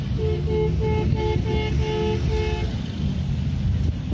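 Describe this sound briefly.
Low engine rumble of vintage Soviet cars driving slowly past.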